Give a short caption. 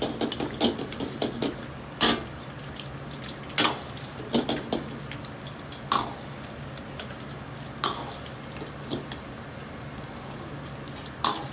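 Chicken pieces deep-frying in a wok of hot oil, a steady bubbling hiss, while a metal ladle stirs and ladles the oil, scraping and clanking against the iron wok many times.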